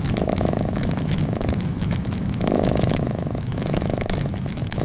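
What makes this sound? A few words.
cat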